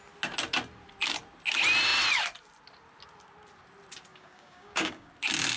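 Impact wrench spinning lug nuts off a truck wheel in two short runs, each with a whine that speeds up and falls away, the nuts already broken loose. A few clicks of metal on metal come before the first run.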